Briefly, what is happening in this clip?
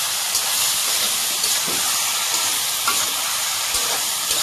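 Ridge gourd and potato pieces sizzling in hot oil and spice paste in a metal karahi, a steady hiss.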